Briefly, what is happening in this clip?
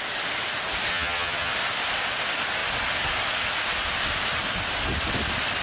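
Hailstorm: hail falling heavily in a loud, steady, dense hiss, with gusts of wind buffeting the microphone from time to time.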